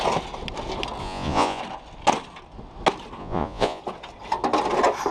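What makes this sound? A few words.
debris handling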